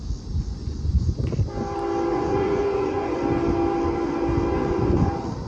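Diesel freight locomotive's multi-note air horn sounding one long blast, a horn salute, starting about one and a half seconds in and lasting nearly four seconds. A low rumble runs underneath.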